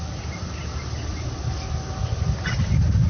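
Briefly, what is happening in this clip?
Gusty wind rumbling on the microphone in an open field.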